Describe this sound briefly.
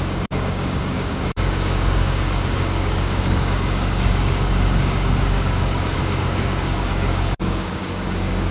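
Fishing boat's diesel engine running steadily under way, a low even drone with the rush of the boat through the water.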